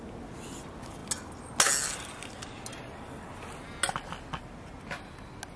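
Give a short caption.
Stunt scooter riding a concrete skatepark bowl: a steady low rumble of the wheels rolling, broken by sharp clacks of the wheels and deck striking the concrete.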